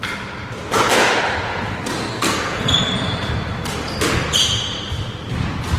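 Squash rally: the ball smacking off rackets and the court walls every second or so, the loudest hit about a second in, with short squeaks from shoes on the wooden court floor.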